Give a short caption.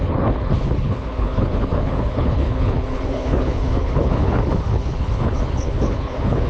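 Steady wind buffeting the microphone of a camera riding on a mountain bike moving at speed on a concrete road.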